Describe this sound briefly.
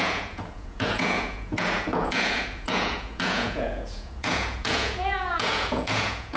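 Hammers driving nails into the wooden boards of a birdhouse kit.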